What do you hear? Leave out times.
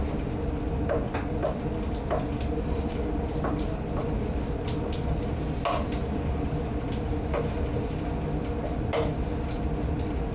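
Butter melting and sizzling in a skillet over a gas burner.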